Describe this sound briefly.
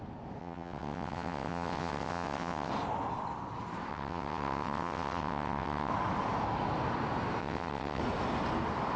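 Highway traffic passing: trucks and cars going by, their tyre and engine noise swelling and fading several times.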